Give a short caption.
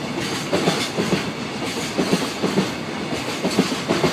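EF66 electric locomotive hauling a container freight train past at close range.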